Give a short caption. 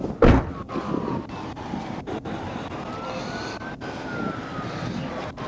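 Police siren wailing, its pitch slowly rising and falling, over the noise of highway traffic passing.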